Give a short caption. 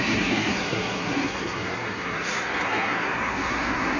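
Street traffic noise.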